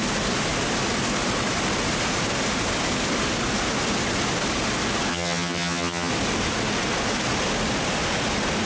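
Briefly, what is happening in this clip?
Small waterfall of river water pouring over smooth, water-worn granite into a churning pool: a steady, unbroken rush of falling and swirling water.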